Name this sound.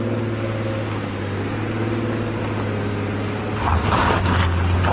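pickup truck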